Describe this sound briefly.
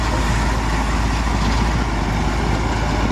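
Concrete mixer truck driving slowly past on a dirt road, its diesel engine running steadily under a heavy, even low rumble.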